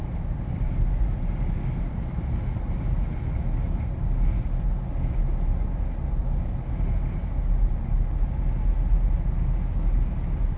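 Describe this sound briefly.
Steady wind rush and low road rumble inside a Jeep Wrangler driving with the windows down, heaviest in the deep bass.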